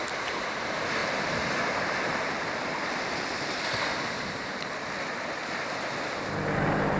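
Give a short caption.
Small sea waves breaking and washing up a sandy shore: a steady surf noise.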